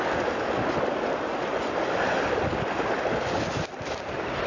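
Steady rushing noise of wind buffeting the microphone and sea waves washing against shore rocks, easing briefly about four seconds in.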